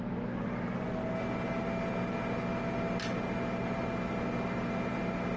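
Delta AFB0612HC 60 mm 12 V fan on the back of a Tektronix 2465 oscilloscope running at full speed: a steady rush of air with a low hum and a whine that rises in pitch during the first second, then holds. A single brief tick about three seconds in.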